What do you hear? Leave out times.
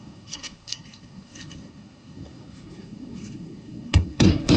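Hammer blows through a wooden block onto a Suzuki Jimny's viscous fan coupling, knocking to break the seal on the coupling's cover.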